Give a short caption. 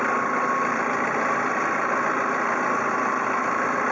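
Clark C45 diesel forklift's engine idling steadily, with a steady high whine above the engine note.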